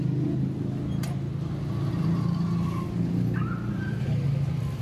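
Street traffic: a motor vehicle engine running close by as a steady low rumble, with a couple of faint clicks.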